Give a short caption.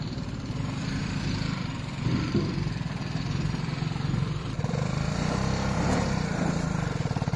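BMW G310GS motorcycle's single-cylinder engine running as the bike rides over a rough gravel track.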